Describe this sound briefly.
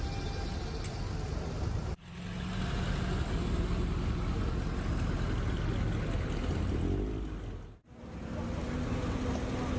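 Classic car engines running as cars drive by in a convoy.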